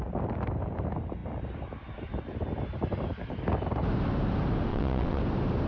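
Ground-attack jet aircraft flying low, a loud, steady jet rumble with wind crackling on the microphone. About three and a half seconds in it turns into a smoother, steady rush.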